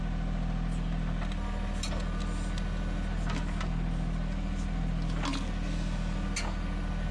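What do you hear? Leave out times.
Mahindra 1626 compact tractor's diesel engine running steadily while it powers the 1626B backhoe, with occasional sharp knocks.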